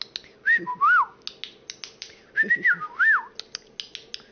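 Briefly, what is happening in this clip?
Dolphin whistling and clicking: a few short bursts of wavering, rising-and-falling whistles, with sharp clicks scattered throughout.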